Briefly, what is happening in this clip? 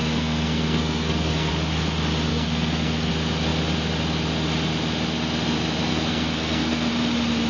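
Steady drone of a high-wing light aircraft's propeller engine, heard from inside the cabin.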